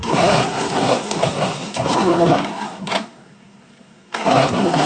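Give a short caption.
Epson inkjet printer printing, running in two spells of mechanical whirring and clicking as the print is fed out, with a short pause between them.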